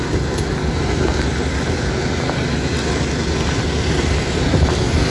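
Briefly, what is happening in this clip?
Wind buffeting the microphone: a low, steady rumble.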